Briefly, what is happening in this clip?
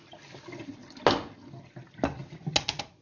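Water from a kitchen tap running and splashing into the sink on and off, around a stainless steel mesh strainer.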